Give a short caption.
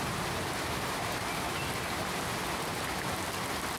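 Steady heavy rain pouring down.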